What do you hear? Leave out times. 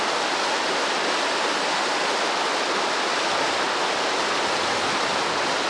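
Whitewater rapids cascading over rock ledges: a loud, steady rushing of water.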